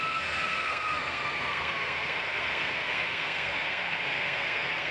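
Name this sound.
jet engine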